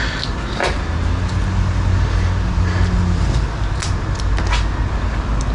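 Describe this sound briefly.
Handling noise of gum rubber tubing being worked along a bowling-machine ball lift rod held in a bench vise.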